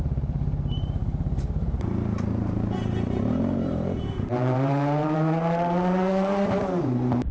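Benelli TNT 300's parallel-twin engine running in slow traffic, then revving up with a steadily rising pitch for about three seconds from near the middle before dropping sharply as the throttle closes. Near the end the sound switches abruptly to a duller, steady engine note.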